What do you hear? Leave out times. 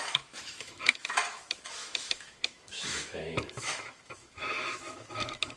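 A metal screwdriver scraping, clicking and tapping on ceramic floor tile in an irregular run of sharp clicks and scrapes, as a tile set in thinset is nudged into line.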